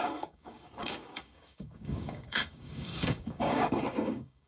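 Painting supplies being handled and slid about on a work table: bouts of rubbing and scraping, with a sharp click a little over half a second in and a louder one about two seconds in.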